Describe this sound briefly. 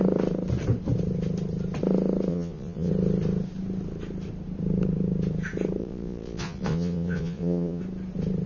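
A kitten purring right at the microphone.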